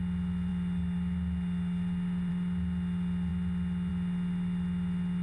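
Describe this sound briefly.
Align T-Rex 550 electric RC helicopter heard through its onboard camera: motor and rotor run at a steady pitch.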